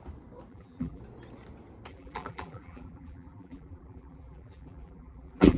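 Door of a lifted Ford F450 pickup being worked: a few faint clicks and knocks, then one heavy door thud near the end.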